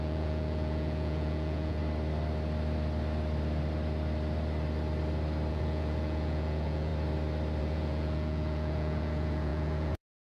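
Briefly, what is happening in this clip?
A single-engine light aircraft's piston engine and propeller drone steadily in cruise, heard loud inside the cabin.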